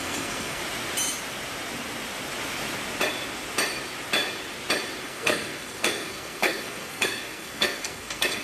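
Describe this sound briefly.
Heavy rain pouring down in a steady hiss, broken by two runs of sharp, ringing hammer blows on metal.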